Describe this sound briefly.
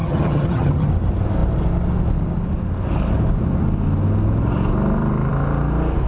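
1970 Dodge Challenger T/A's 340 Six Pack V8, heard from inside the cabin, accelerating through the gears of its four-speed manual.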